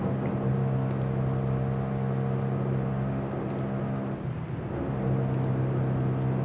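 Mouse button clicks, each a quick double tick, a few seconds apart, over a steady low hum.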